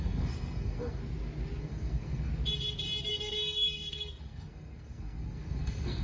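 Low steady rumble of a car's engine and road noise heard from inside the cabin, with a vehicle horn sounding once, a steady blast of a little under two seconds, about two and a half seconds in.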